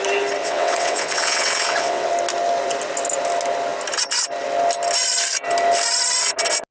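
Socket ratchet clicking and rasping while the 18 mm caliper bracket bolts on a brake job are worked loose, with a steady hum of tones underneath. It cuts off abruptly near the end.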